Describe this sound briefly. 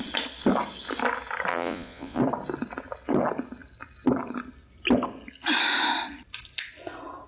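Coca-Cola poured from a can into a glass mug of ice.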